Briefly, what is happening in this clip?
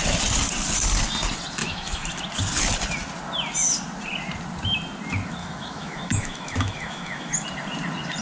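Wild songbirds chirping and trilling around a feeder.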